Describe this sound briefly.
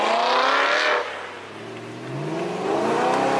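BMW E92 M3's V8 with a loud aftermarket Aulitzky exhaust, revving up hard in long rising sweeps of engine pitch.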